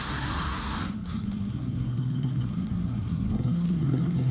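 A car pulling up close, with a loud tyre and road hiss that stops about a second in. Its engine then idles steadily.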